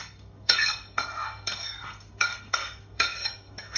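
Spoon scraping sautéed onions out of a cooking pan into a mixer-grinder jar, in short repeated scraping strokes with metallic clinks, about two or three a second.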